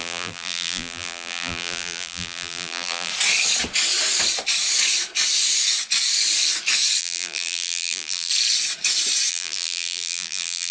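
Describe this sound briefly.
A cloth rubbing over a wooden board.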